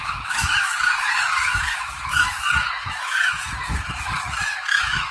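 Large flock of demoiselle cranes calling, a dense chorus of many overlapping calls, with irregular low rumbling gusts underneath.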